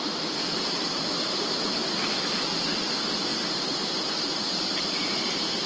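Steady high-pitched insect chorus droning without a break.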